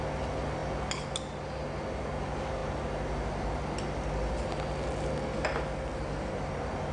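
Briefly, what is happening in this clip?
Metal spoons clinking and scraping against small ceramic sauce dishes and a bowl, a few scattered clinks with two busier clusters, over a steady low hum.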